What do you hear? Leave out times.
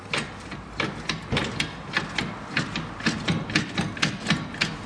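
Pry bar levering a steering knuckle off the lower ball-joint pin, with a screwdriver wedged in the knuckle's clamp slot.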